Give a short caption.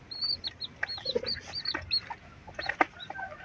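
Newly hatched native chicken chicks peeping and pecking grain off cardboard in many quick, light taps.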